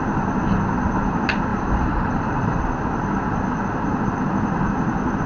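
Steady background hiss and hum, with one short sharp click about one and a half seconds in as a tarot card is drawn and laid on the spread.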